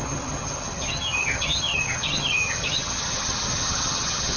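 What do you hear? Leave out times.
Steady high-pitched insect chorus, like crickets, running without a break.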